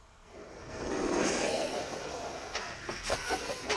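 ARRMA Kraton 1/5-scale RC truck, fitted with a Hobbywing 5687 brushless motor on the stock ESC, driving on asphalt. A rush of motor, drivetrain and tyre noise builds about a second in, with a few sharp clicks near the end.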